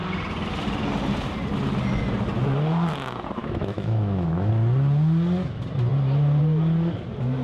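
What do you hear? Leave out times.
Rally cars driven flat out one after another, engines revving hard and sweeping up and down in pitch through gear changes.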